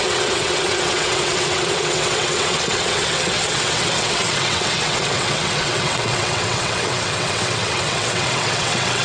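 2011 Hyundai Sonata's engine idling steadily, heard at close range from beside the front of the car.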